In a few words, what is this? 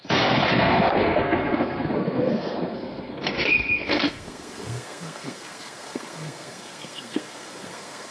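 rifle shot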